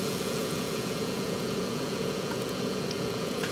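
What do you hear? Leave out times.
Bakwan, Indonesian vegetable fritters, frying in a wok of hot oil, with a steady sizzle and bubbling as batter goes in and cooks. A steady hum runs underneath.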